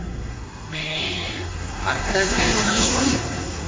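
Auto-rickshaw engine running steadily inside the cabin while driving. A short held tone sounds about a second in, and a voice follows around the middle.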